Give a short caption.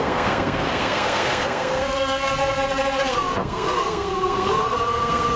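Mini racing quadcopter's 1806 brushless motors and carbon propellers whining in flight, the pitch wavering up and down as the throttle changes, over wind noise.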